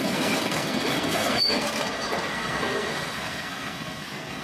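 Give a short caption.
BLS push-pull passenger train rolling slowly through station points, its wheels clattering over the switches and rail joints with some flange squeal.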